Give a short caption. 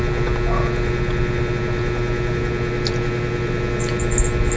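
A steady electrical hum made of several steady tones, with a low rumble beneath. Over it come a few faint eating sounds and soft clicks of a metal fork against a styrofoam food box.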